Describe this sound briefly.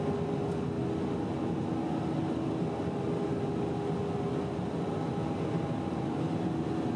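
Steady cabin noise of an Airbus A320-232 in the climb, heard from a seat beside the wing: the even roar of its IAE V2500 turbofan engines and airflow.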